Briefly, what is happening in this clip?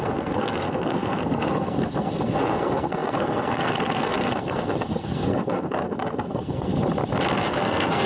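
Atlantic surf breaking and washing over a rocky shore, with strong wind buffeting the microphone throughout.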